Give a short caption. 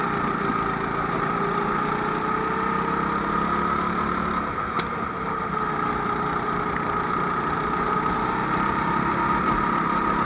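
Kart engine running throughout a race.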